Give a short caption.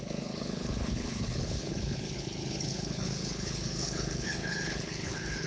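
An engine passing by.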